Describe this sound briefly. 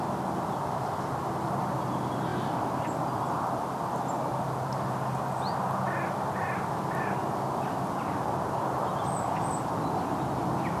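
Shallow stream running steadily over a stony bed, with scattered short bird calls above it.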